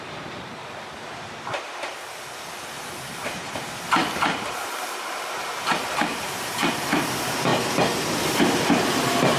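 Meitetsu electric train running past on the adjacent track: its wheels clack over the rail joints, mostly in pairs, coming faster and louder as the train draws level, over a steady rolling rumble.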